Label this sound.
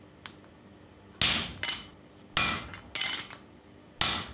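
hammer on anvil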